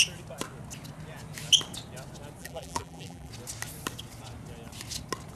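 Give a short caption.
Pickleball paddles hitting a plastic pickleball during a doubles rally.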